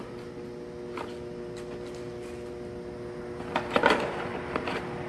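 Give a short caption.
Cardboard box being handled and opened, rustling and knocking in two short spells.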